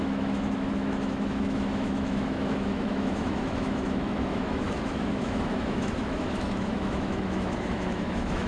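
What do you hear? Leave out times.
Volvo B10BLE single-deck bus's rear-mounted six-cylinder diesel heard from inside the saloon while under way: a steady engine hum over road rumble.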